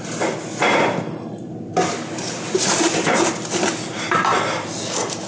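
Small glass spice jars with metal lids being handled on a kitchen counter: a series of clinks and short rattles.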